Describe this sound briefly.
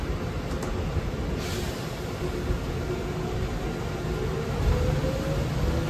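Cabin of a 2006 New Flyer electric trolleybus under way: steady road rumble with the drive's whine gliding up and down in pitch as the bus speeds up and slows.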